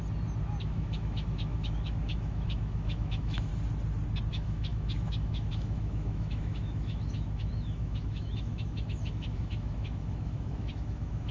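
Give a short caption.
Small birds chirping, with many short, irregular high chirps, over a steady low hum.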